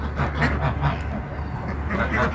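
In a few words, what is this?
duck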